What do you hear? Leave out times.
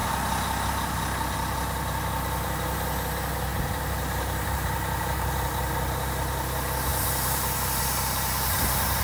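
1998 Mack CH613 tractor's diesel engine idling steadily.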